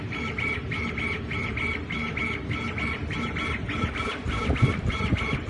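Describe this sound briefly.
Laser cutting machine at work.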